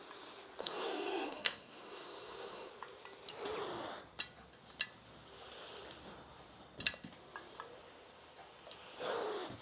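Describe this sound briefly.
A hose-fed steam iron pressing tucked linen on an ironing board: about five sharp clicks and four short bursts of steam hiss, with the iron sliding over the fabric.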